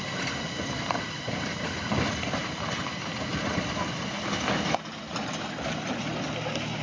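Pickup truck engine running as the truck drives slowly along a gravel road.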